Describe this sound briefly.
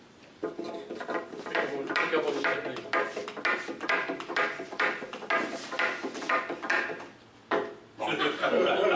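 Wooden ramp-walker toy, a scroll-sawn kangaroo, stepping down a sloped wooden board.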